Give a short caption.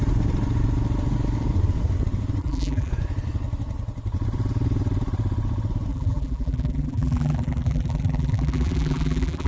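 Motorcycle engine running steadily while riding along a road, heard from on the bike, with wind rushing over the microphone.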